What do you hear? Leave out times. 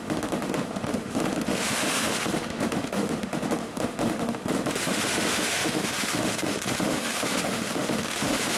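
Fireworks display firing a continuous rapid barrage of aerial shells, with bursts and crackling overlapping without a pause.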